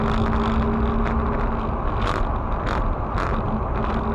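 Car driving at speed, heard from inside the cabin through a dashcam: steady road and engine noise with a low even hum, and a few sharp clicks about halfway through.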